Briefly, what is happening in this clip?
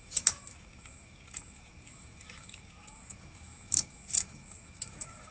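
Calico cat eating dry kibble and fried milkfish from a plastic bowl: faint scattered crunches and clicks of chewing.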